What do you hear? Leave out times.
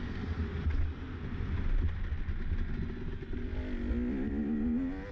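Dirt bike engine revving hard and rising in pitch again and again as it accelerates and shifts through the gears, easing off between pulls. Heavy wind buffeting on the helmet-mounted microphone rumbles underneath.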